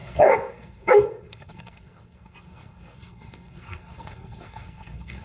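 Large mastiff-type dogs play-wrestling: one gives two short, loud vocal sounds, like barks, about half a second apart near the start, then only quieter panting and rustling follow.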